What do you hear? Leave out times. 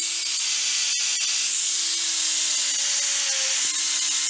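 Angle grinder with a wire cup brush running on the twisted steel handle of a forged railroad-spike knife, scouring off scale.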